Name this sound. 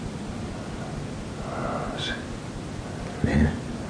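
breathing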